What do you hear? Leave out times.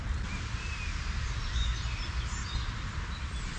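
Outdoor ambience of birds chirping now and then, small brief calls over a steady low rumble.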